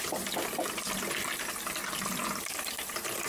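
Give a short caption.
Water pouring from a clear plastic chute into a plastic tub, a steady splashing stream.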